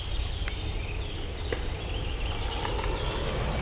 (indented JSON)
{
  "title": "Thielenbruch, Köln, Deutschland - evening forest ambience",
  "date": "2019-03-21 18:35:00",
  "description": "Thielenbruch forest, confluence of two creeks (Strunde, Umbach) evening ambience in early spring\n(Sony PCM D50, DPA 4060)",
  "latitude": "50.97",
  "longitude": "7.09",
  "altitude": "85",
  "timezone": "Europe/Berlin"
}